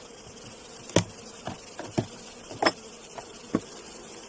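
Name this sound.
bees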